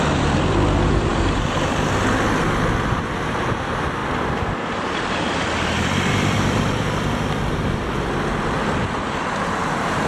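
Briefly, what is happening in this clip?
Road traffic: a line of cars driving past close by one after another, engines rising in pitch as they pull away, over a steady hiss of tyres on the road.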